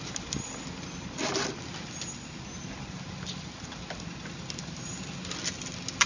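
Plastic big-wheel tricycle rolling on a concrete sidewalk, its hard plastic wheels giving a steady, choppy low rumble, with a short scrape about a second in and a few light clicks near the end.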